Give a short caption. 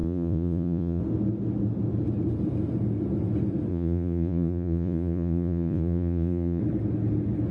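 A car being driven, its engine and road noise making a steady low rumble.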